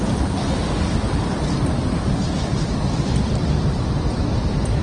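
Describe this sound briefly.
Steady city street ambience: an even, low rumble and hiss with no distinct events.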